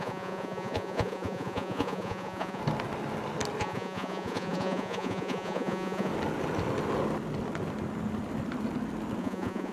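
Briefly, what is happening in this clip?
HO-scale model train running on the track, picked up by a camera riding on one of its cars: a steady rolling rattle of small wheels on rail.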